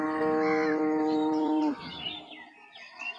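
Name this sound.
farm animal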